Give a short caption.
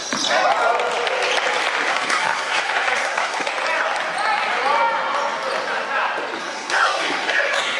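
Basketball being dribbled and bounced on a hardwood gym floor during a game, with players and spectators shouting.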